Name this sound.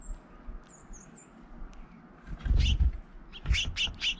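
songbird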